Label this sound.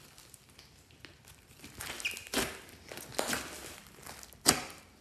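slime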